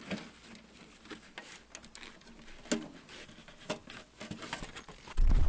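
Titanium tent stove being slid out of a fabric carry bag: faint rustling of the fabric with light scrapes and clicks, then one sudden heavy thump near the end.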